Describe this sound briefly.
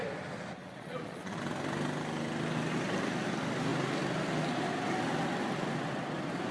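Several go-karts running together in an indoor hall.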